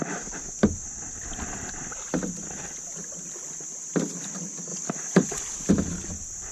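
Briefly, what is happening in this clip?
Kayak being paddled: double-bladed paddle strokes splashing in the water, with several sharp knocks among them.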